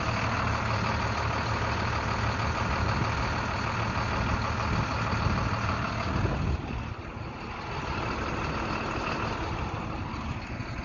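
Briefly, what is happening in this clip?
IC school bus diesel engine idling steadily.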